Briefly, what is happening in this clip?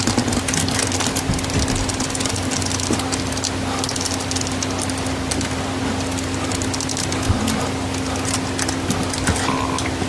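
Light, irregular crinkling and tapping of a thin plastic cereal-box liner as a wooden stick and a small applicator press and dab wet tea-bag paper against it, over a faint steady hum.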